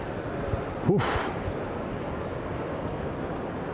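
Steady background noise of a large, busy indoor exhibition hall, with visitors' crowd murmur.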